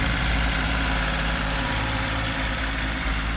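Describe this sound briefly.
Compact tractor's engine and PTO-driven Ryetec flail collector running steadily.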